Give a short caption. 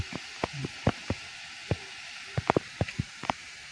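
A metal utensil clicking and scraping against a wok as greens are stir-fried over a wood fire, with a quiet steady sizzle underneath.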